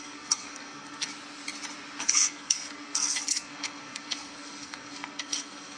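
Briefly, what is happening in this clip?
Opened hard disk drive running with its cover off and peanut butter smeared on the platter: a steady hum from the spinning spindle motor.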